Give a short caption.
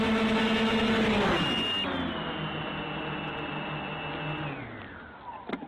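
Multicopter's electric motors and propellers whining steadily.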